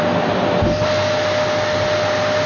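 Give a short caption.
Vacuum cleaner running steadily with a constant motor whine, the open end of its hose sucking at a pillow and a fleece blanket. The rushing hiss of the air rises and falls as the fabric covers and uncovers the hose end.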